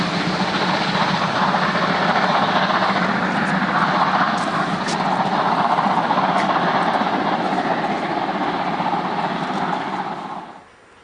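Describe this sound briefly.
Steam locomotive working hard and its passenger train passing close beneath: a loud, dense, steady rush of exhaust and rolling noise.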